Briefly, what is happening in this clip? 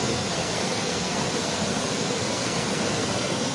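Shallow mountain river rushing steadily over rocks in white-water rapids.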